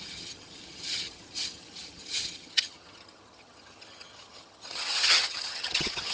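Dry leaf litter rustling and soil scraping as a half-buried stone is dug out by hand and levered with a stick, with a few sharp knocks. The loudest rustling comes about four and a half seconds in.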